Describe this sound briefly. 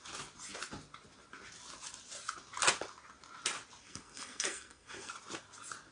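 Gloved hands rolling a bicycle tyre, its bead cut off, into a tight coil: faint rubbing and rustling of the rubber with scattered small clicks and crackles.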